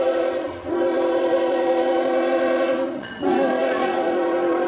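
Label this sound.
train horn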